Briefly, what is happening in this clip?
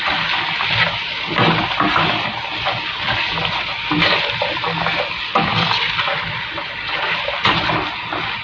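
Chickpeas and chopped vegetables frying in a non-stick pan with a faint steady sizzle. A plastic spatula stirs through them, scraping and tapping against the pan now and then as the seasoning is mixed in.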